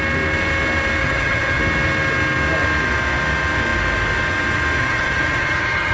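A steady electrical hum with a few high, steady whining tones over it.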